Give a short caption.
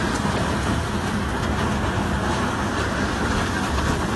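Tornado wind blasting over the microphone: a loud, steady rush of noise.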